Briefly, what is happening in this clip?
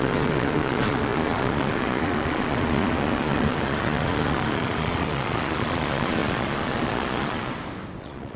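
Steady road-traffic noise.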